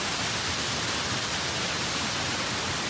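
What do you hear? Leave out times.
Shiraito Falls' cascades rushing.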